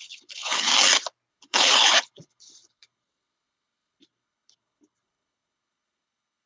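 Painted paper torn by hand, two ripping sounds in the first two seconds or so, followed by a few faint ticks of paper being pressed and handled.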